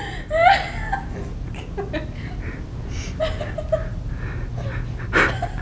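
A person laughing: a giggle about half a second in, then quieter breathy chuckles, and a short louder burst near the end.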